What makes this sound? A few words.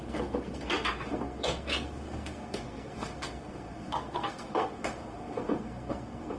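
handling noise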